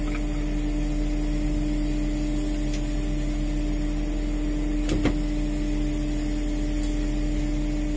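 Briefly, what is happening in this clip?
Fishing boat machinery running with a steady, even hum, one clear tone held throughout.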